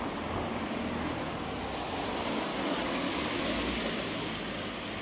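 A vehicle passing along the street: tyre and engine noise that swells to a peak about three to four seconds in, then fades.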